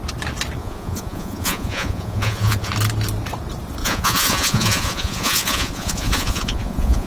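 Crinkling of a Cheetos snack bag as a hand rummages in it, and crunching of Cheetos being bitten and chewed: a run of short crackles and crunches, busiest from about halfway through.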